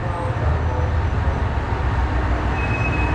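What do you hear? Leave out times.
KiHa 187 diesel railcar pulling in alongside the platform.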